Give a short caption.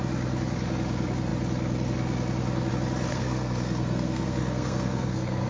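Heavy diesel engine of a Caterpillar D8 bulldozer running steadily while the dozer pushes dirt and brush.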